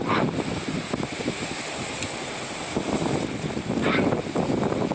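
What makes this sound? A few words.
wind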